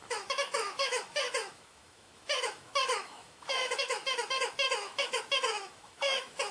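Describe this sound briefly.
Rubber spider dog toy squeaking as a French bulldog chews it.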